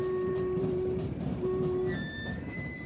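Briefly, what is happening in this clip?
Loud, dense noise of a street procession crowd.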